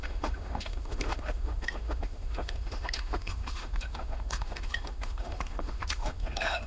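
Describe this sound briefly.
Close-miked eating: wet chewing and mouth clicks with several louder slurps as long vegetable stems and sausage in chili oil are sucked in and chewed, over a steady low hum.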